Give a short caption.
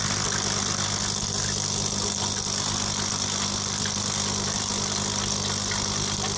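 Old coffee-machine water pump, fitted with a membrane regulator and outlet valve, running steadily as it pumps water, a constant hum with a high hiss over it.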